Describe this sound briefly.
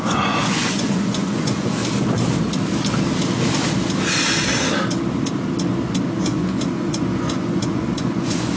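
Car engine idling, heard inside the cabin, with a steady run of even ticks from the indicator relay.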